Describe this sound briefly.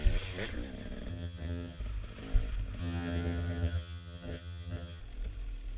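Dirt bike engine revving up and down as it is ridden over a rough dirt track.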